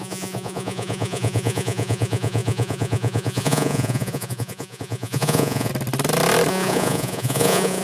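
Honda CG 125 Today's single-cylinder four-stroke engine idles for a few seconds, then is revved in several short throttle blips in the second half. It runs loud, blowing through a muffler with a big rusted-through hole.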